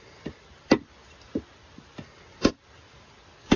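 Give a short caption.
Firewood being chopped with a blade.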